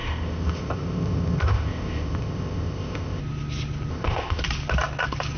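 Splitting axe striking a hard log on a chopping block twice with sharp cracks, the second blow followed by a quick clatter of knocks as the split wood falls, over a steady low hum.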